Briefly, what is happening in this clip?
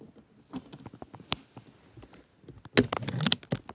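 Dry leaves and twigs rustling and snapping, with scattered small clicks and knocks, as the blind's branches are brushed and handled.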